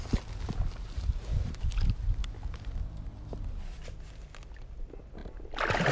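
Knocks and rustling from handling close to the microphone as a bass is lowered to the water, then a splash near the end as it is released into the pond.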